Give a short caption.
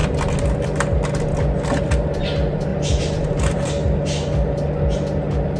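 Silicone-tipped kitchen tongs clicking as stuffed mushrooms are lifted from a parchment-lined air fryer basket and set down on a glass plate, with brief rustles of the parchment. A steady low hum runs underneath.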